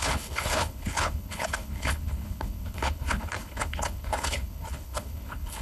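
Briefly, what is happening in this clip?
Small metal hand pick scratching and prying at hard-packed dirt and gravel in a bedrock crack.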